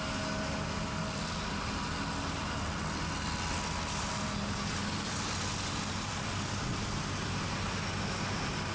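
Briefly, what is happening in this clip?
John Deere combine harvester running steadily while harvesting wheat: a constant engine and threshing-machinery drone.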